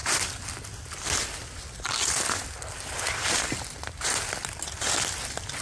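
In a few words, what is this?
footsteps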